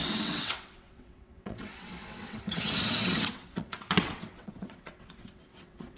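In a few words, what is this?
cordless drill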